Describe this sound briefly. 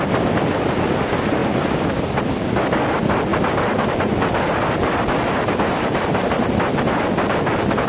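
Helicopter in flight: continuous rotor and engine noise mixed with wind buffeting the microphone.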